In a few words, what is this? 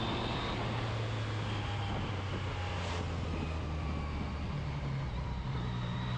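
motorcycle engine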